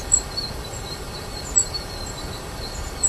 Tathra: Night insects/birds/amphibians